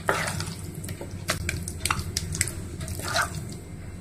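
Thick, sticky vermicelli pudding mixture being scraped out of a pan into a glass dish with a spatula: faint soft squelches and small scrapes and taps.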